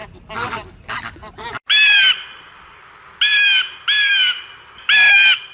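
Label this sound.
bird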